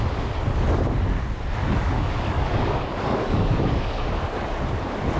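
Wind buffeting the microphone over the sound of waves breaking, a steady, dense rush of noise with no distinct events.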